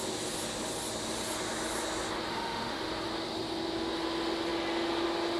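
A vehicle engine running steadily, a constant noisy hum that grows a little stronger in the second half. A high, pulsing chirr fades out about one and a half seconds in.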